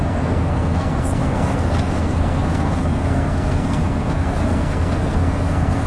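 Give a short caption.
Bus engine running with a steady low drone and a constant hum, heard from inside the passenger cabin.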